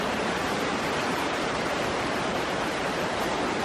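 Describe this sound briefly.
Rushing water of a small rocky stream pouring over low cascades.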